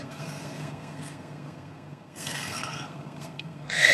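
Pencil scratching across a sheet of paper as lines are drawn. There are short strokes about two and a half seconds in and again near the end, and the last one is the loudest.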